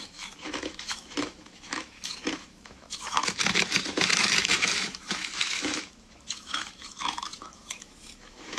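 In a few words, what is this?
ice chewing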